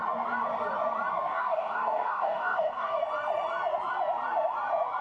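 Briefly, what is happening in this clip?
Several police car sirens sounding at once, some in a fast yelp and others in a slow rising-and-falling wail.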